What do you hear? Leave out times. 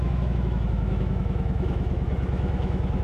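Harley-Davidson Panhead V-twin engine running as the motorcycle is ridden along a road. The carburettor has been newly adjusted. The engine note rises and falls a few times as the throttle opens and closes.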